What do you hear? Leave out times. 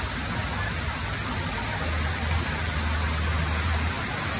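Heavy tropical downpour, a steady hiss of rain on the street, with water pouring off the edge of an awning overhead.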